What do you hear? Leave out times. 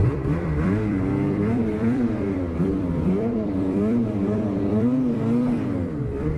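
Ski-Doo snowmobile engine under way, its revs rising and falling again and again as the throttle is worked.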